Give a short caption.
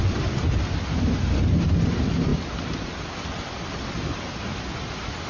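Steady rain.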